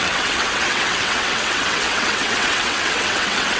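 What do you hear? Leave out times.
Shallow rocky mountain stream flowing over stones: a steady rush of running water.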